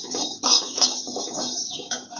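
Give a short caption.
A perforated steel spatula stirring and scraping whole coriander and cumin seeds around a dry, hot aluminium kadhai.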